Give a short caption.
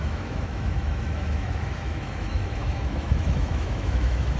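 Steady low rumble of a small wooden abra boat under way along a canal, its motor running, with wind on the microphone.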